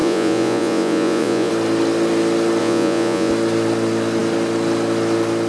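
Outboard motor of a wooden boat running at steady speed under way: a constant drone that holds one pitch, with a hiss of rushing air and water behind it.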